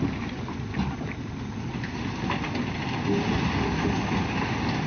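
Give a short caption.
CAT 312C hydraulic excavator working rock.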